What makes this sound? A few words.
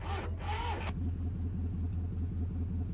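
diesel engine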